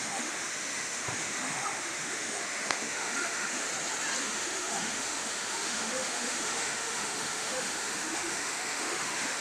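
Shallow river water rushing and churning over rocks and through the gaps under a low stone footbridge, a steady, even rush of white water.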